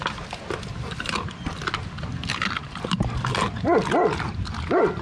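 A dog eating raw meat scraps from a steel bowl: irregular wet smacks, tearing and crunching clicks as it chews. Near the end come three short squeals or grunts that bend in pitch.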